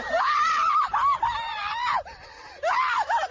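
A woman screaming loudly in fright in a run of long, high-pitched shrieks with short breaks between them, the last dying away shortly before the end.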